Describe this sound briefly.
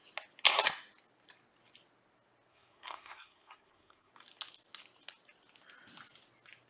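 Trading card foil packs being torn open and cards handled, with bursts of crinkling and tearing throughout.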